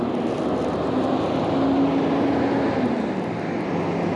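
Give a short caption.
Tram passing close by on street rails.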